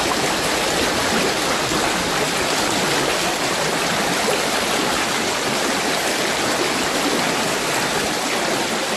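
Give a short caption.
River water rushing over rocks in shallow rapids, a steady watery noise.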